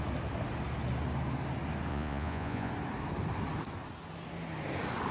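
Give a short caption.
Steady traffic on a busy city street, cars and trucks driving past.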